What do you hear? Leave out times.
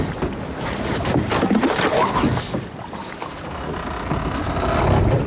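Sea and wind ambience under knocks, scrapes and rattles of clay pots and ship's gear being rummaged through by hand.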